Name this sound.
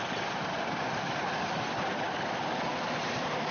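train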